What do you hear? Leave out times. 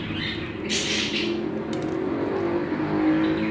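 An African grey parrot cracking sunflower seeds and rummaging through a ceramic bowl of seed mix with its beak: irregular sharp cracks and clicks of husks.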